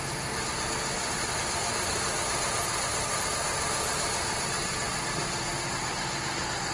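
Steady rumble and hiss with no distinct events.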